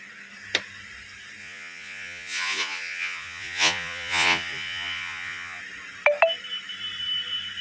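Sharp plastic clicks and clacks of a feature phone's back cover, battery and body being handled and set down on a glass countertop, in a few separate clusters. A faint steady hum lies under it, and a thin high tone is heard near the end.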